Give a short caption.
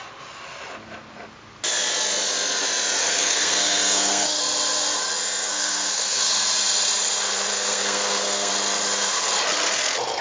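Electric power tools working wood, in edited clips: a motor running under load as it cuts through timber, in two long stretches with quieter handling between, and abrupt changes where the clips are joined.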